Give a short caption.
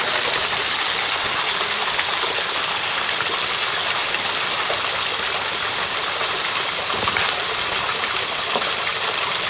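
Steady rush of a small waterfall, an even hiss of falling water.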